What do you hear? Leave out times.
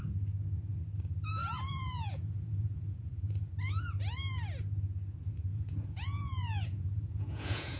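Two-week-old kittens mewing.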